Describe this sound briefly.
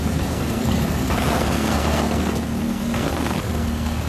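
Rain falling steadily on a street.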